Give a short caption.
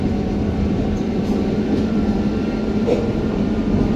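Inside an ER2R electric multiple unit under way: a steady rumble of wheels on rail with scattered clicks over the joints. Over it runs a motor whine that slowly rises in pitch as the train gathers speed.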